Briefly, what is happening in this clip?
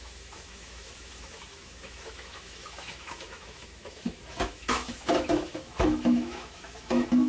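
Dishes being washed at a kitchen sink.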